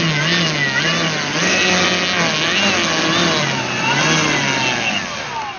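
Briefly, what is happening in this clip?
Electric motor and propeller of a large 6S RC T-28 Trojan whining as the plane taxis, the pitch rising and falling with the throttle.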